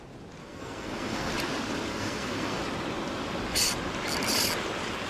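Sea surf washing and breaking against the jetty rocks, with wind on the microphone. The wash swells up about half a second in, and two short hisses come near the end.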